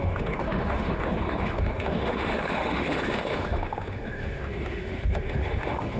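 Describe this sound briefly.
Water churning and air bubbling around a submerged car, heard through an underwater camera: a dense, muffled rumble full of crackles.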